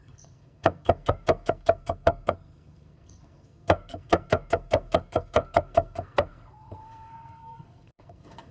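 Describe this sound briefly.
Cleaver slicing shallots on a thick wooden chopping block.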